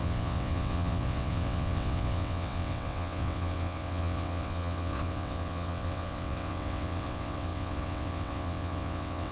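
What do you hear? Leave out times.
Kia Sorento's CRDi common-rail diesel engine idling steadily with the hood open.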